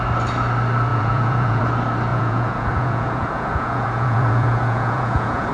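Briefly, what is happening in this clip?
New York City Subway trains running through an underground station: a steady rumble and hum of the cars on the track.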